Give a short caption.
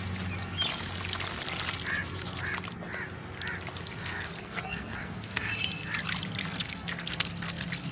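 Hands squeezing and breaking soft charcoal lumps in a tub of water: sloshing and splashing with gritty crumbling.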